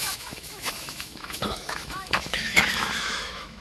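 Footsteps on gravel, a few irregular steps, with handling noise from the phone being carried.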